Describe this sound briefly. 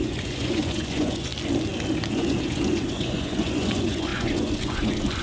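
Water spraying from a hose-fed dog-washing wand onto a cyanotype print in a plastic tub, splashing and running off onto the ground as unused chemistry is rinsed off the back of the print.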